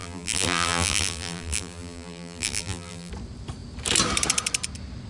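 Ratchet wrench clicking in quick runs as rusted lug nuts are worked loose, with a scraping noise under the clicks about half a second in and again, loudest, about four seconds in.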